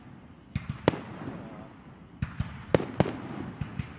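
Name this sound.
fireworks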